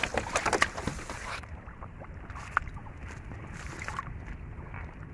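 Muddy water splashing and sloshing as hands grapple with a large fish in a shallow water hole. The sharp splashes are dense for the first second and a half, then give way to quieter sloshing with a few scattered splashes.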